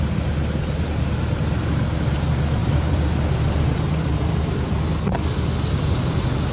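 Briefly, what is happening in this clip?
Steady outdoor rumble and hiss, with the low rumble strongest.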